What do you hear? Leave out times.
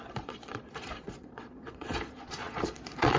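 Cardboard shipping mailer being torn open and handled: scraping and rustling of the cardboard, broken by three sharp cracks.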